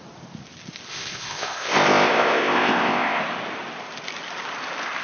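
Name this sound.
sea waves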